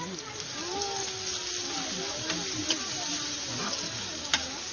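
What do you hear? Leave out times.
Fried cauliflower and masala sizzling in a steel kadai as a spoon stirs it, with a few sharp clicks of the spoon against the pan.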